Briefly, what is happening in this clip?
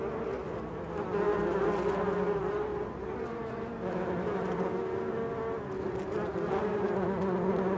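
Many bees buzzing together at a large beehive: a dense, steady hum that wavers slightly in pitch and swells briefly now and then.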